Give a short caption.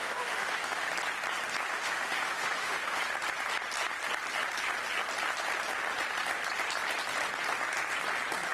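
Audience applauding steadily: many hands clapping in a dense, continuous patter.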